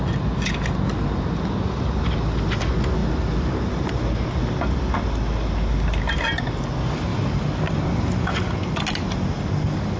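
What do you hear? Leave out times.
Metal jar-lifting tongs clinking against glass jars and their tin lids in a pot of boiling water: scattered sharp metallic clinks, a few much louder than the rest, over a steady low background noise.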